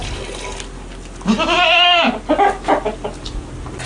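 A goat bleats: one long, wavering call about one and a half seconds in, followed by a short second call.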